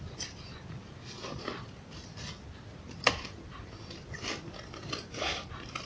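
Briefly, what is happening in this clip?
Scissors snipping through lined notebook paper: faint, irregular short cuts as a paper pattern is trimmed to a rounded shape.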